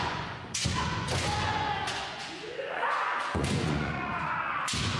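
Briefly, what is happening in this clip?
Kendo sparring: drawn-out kiai shouts from several players overlapping, mixed with sharp cracks of bamboo shinai striking armour and the thumps of stamping feet on a wooden floor.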